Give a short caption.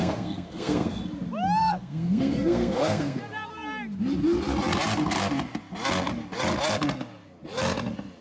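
Lamborghini Aventador's V12 revved again and again, its pitch climbing and dropping with each blip.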